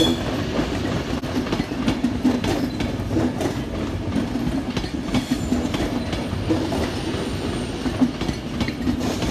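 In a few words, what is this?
train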